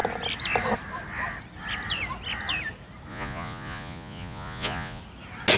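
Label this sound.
air rifle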